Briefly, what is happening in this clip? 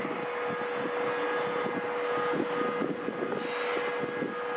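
Tenryu Hamanako Railroad TH2100 diesel railcar running as it pulls away.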